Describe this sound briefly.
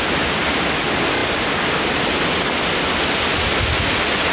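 Seljalandsfoss waterfall's steady rushing hiss of falling water.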